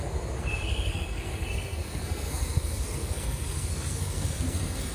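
Wind buffeting the handheld phone's microphone: a loud, continuous low rumble that flutters unevenly.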